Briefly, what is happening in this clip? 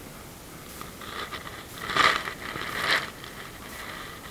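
Handling noise as a landing net and gear are moved in a small boat.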